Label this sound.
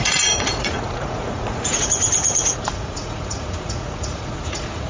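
metal grate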